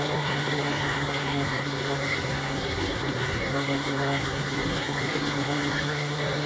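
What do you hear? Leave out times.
The engine of a World War II Allis-Chalmers high-speed artillery tractor, heard from inside the cab as the tractor drives.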